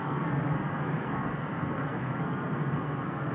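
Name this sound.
car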